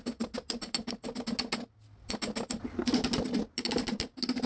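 A fast run of sharp hammer knocks on a washing machine drum's badly corroded spider, breaking it away from the drive shaft, with a short pause about two seconds in.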